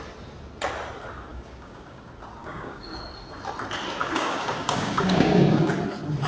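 Table tennis ball clicking off bats and table in a rally: a sharp knock at the start, another about a second later, then a quicker run of hits in the second half, ringing in a large gym hall.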